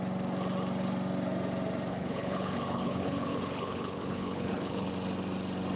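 Small engine of a self-propelled walk-behind lawn mower running steadily while mowing.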